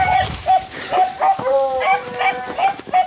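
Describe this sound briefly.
A pack of beagles baying while running a cottontail rabbit.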